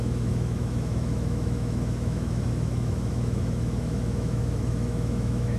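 Cabin drone of a Beechcraft Baron 58P's twin piston engines and propellers in steady flight, heard from the cockpit: a loud, even hum with a low steady pitch that does not change.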